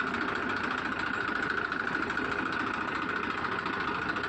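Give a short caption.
An engine running steadily at idle with a rapid chugging beat.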